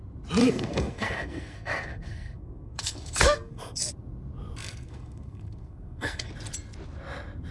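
A person gasping and grunting in short bursts during a struggle, with a loud rising gasp about half a second in and another about three and a half seconds in. Brief knocks and rustles fall between them.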